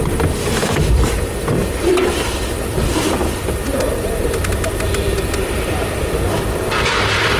Vyšné Nemecké, Slovakia - Crossing into Ukraine
Waiting at the Slovak-Ukrainian border with a guy from Uzhhorod. Binaural recording.
16 July